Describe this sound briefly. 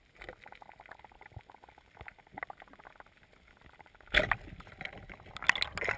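Water noise on an underwater camera during a spearfishing dive, with scattered knocks.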